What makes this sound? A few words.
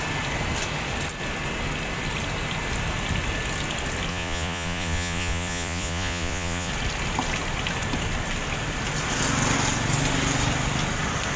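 ambience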